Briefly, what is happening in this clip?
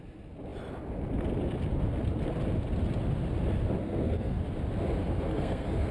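Loud steady rush of wind on the microphone mixed with tyre and rattle noise from a mountain bike riding a dirt singletrack.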